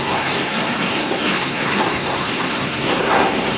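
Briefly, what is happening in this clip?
Water running from a garden hose into a plastic basin while hands scrub and rinse a skinned snake carcass.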